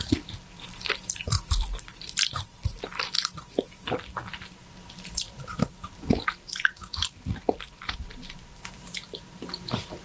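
Close-miked eating of juicy ripe mango flesh: biting and chewing the soft pulp, a steady irregular string of wet smacks and squishes.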